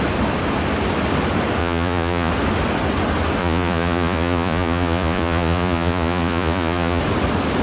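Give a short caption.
Steady rush of a mountain stream's flowing water, an even, unbroken sound with no change in level.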